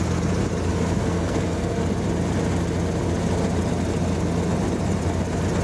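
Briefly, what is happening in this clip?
Helicopter engine and rotor running steadily at ground idle, heard from the open cabin.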